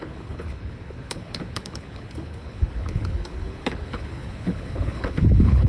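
Irregular light clicks and ticks as a metal clip and cord are worked through the edge of a plastic tarp pool cover, with the tarp crinkling. A louder stretch of low rustling and bumps comes about five and a half seconds in.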